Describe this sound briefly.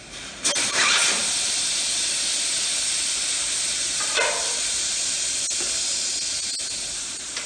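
Air hissing out of a car tire through its open valve stem.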